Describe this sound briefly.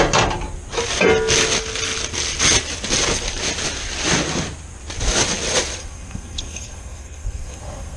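Tri-ply stainless-steel pots, pans and lids being set down and handled.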